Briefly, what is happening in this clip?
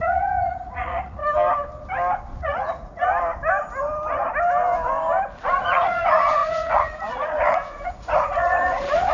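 A pack of beagles bays continuously on a rabbit's track, several voices overlapping in long, drawn-out calls.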